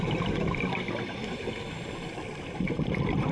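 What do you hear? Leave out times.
Scuba diver breathing underwater through a regulator.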